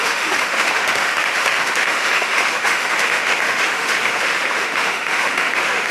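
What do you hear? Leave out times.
An audience clapping steadily: sustained applause from spectators in a hall.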